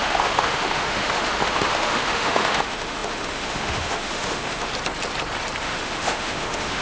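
Running water rushing and splashing in a steady hiss, a little quieter from about two and a half seconds in.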